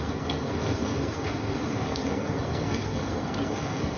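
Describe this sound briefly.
Chicken curry in ghee masala simmering and bubbling in a steel pot while a spoon stirs it, with a steady hum underneath.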